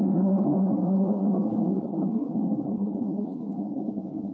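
A gong's ring: one steady low tone with many overtones, slowly fading.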